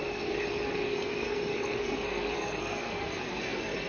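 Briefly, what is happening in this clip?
Stretch film machine running.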